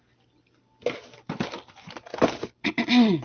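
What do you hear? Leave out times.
Grocery packages being handled: cardboard frozen-meal boxes and a plastic-wrapped case of bottled water rustle, crinkle and knock in short irregular bursts.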